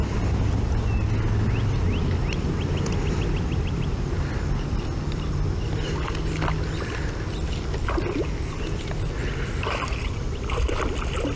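Spinning rod and reel handled during a lure retrieve: a steady low rumble with scattered light clicks, and a sharper knock about ten and a half seconds in as the lure comes in to the bank.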